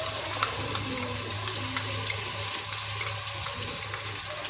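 Ginger-garlic paste sizzling in hot oil with fried onions, a steady sizzle with scattered sharp crackles and pops.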